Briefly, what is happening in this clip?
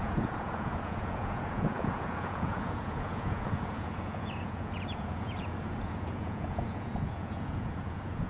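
Road traffic.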